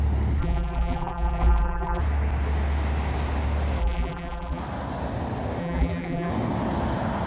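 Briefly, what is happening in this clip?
Road traffic noise with a heavy low-loader truck on the road: a loud, steady low rumble of engines and tyres.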